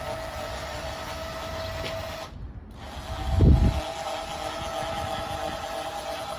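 Electric trailer jockey wheel's 12-volt, 350 W motor whining steadily as it drives the wheel along. The whine cuts out briefly a little under two and a half seconds in, there is a loud low thump about a second later, and then the motor whines on again.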